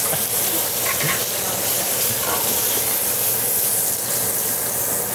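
Butter and steak juices sizzling steadily in a hot cast iron skillet around a bone-in ribeye.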